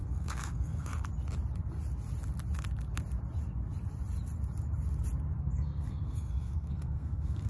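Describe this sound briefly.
Gloved hands pulling grass and weeds out of the soil by the roots: rustling of blades and the crackle of roots tearing loose, in irregular snatches, over a steady low rumble.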